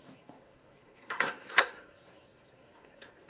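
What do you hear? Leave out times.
A thin steel rod sliding and scraping through the holes of a pressed-steel toy trailer bracket, with light metal clinks and clicks.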